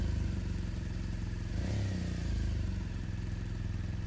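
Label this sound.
motorcycle engine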